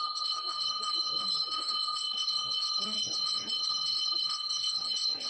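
Puja bell rung continuously. Quick, repeated strokes several times a second keep a steady metallic ringing going.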